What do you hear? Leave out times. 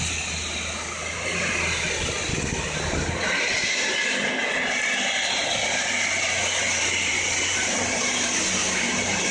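City street traffic.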